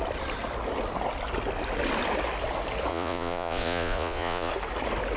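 River water sloshing and splashing steadily around a wading person and a dog swimming alongside on a lead.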